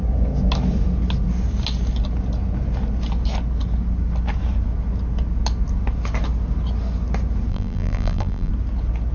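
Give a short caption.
Small plastic toy figures being handled and set on a plastic toy seesaw: scattered light clicks and taps.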